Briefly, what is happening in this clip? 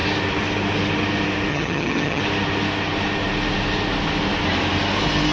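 Steady mechanical hum of a running electric ice cream machine, with a constant low drone and a steady tone.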